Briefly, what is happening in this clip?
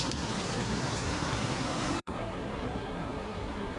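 Steady rushing of a jungle river and waterfall, a constant noise with no rhythm.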